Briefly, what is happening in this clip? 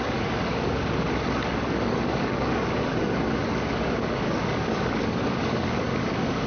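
An engine running steadily, with a constant low hum under a noisy outdoor background.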